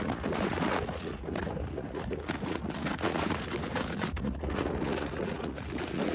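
Wind buffeting the microphone over the road noise of a moving vehicle, a loud, gusty rush.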